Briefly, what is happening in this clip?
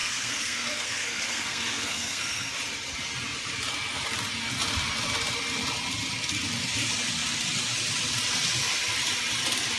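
N scale model trains running on the layout: a steady whir of small locomotive motors with the rolling hiss of wheels on the track.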